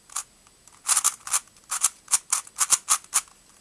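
Plastic 3x3 puzzle cube turned by hand, its layers clicking as they turn: one click, then a quick run of about a dozen clicks about a second in that lasts a couple of seconds.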